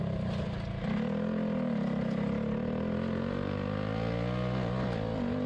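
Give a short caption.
Heavily modified 212 cc-class clone-block single-cylinder four-stroke go-kart engine, heard onboard and loud.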